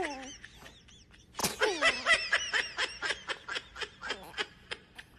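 A baby sneezing, a sharp burst at the start and another about one and a half seconds in, followed by a run of quick high-pitched laughter that tails off.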